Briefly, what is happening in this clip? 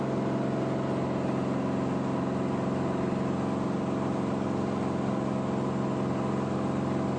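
Ryan Navion's six-cylinder piston engine and propeller droning steadily at climb power, heard from inside the cabin.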